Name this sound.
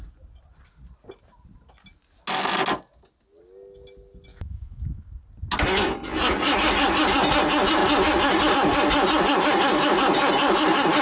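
car engine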